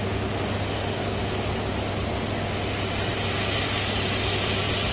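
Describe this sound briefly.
Gas-fired automatic robot wok running.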